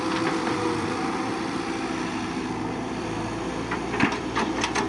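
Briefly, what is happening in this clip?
CAT 312BL excavator's diesel engine running steadily under work, with scattered sharp knocks and cracks from the machine working through brush and rock.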